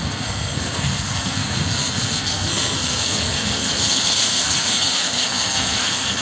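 Helicopter running on the ground with its turbine engine on and main rotor turning: a steady rushing hiss that grows louder in the high range about halfway through.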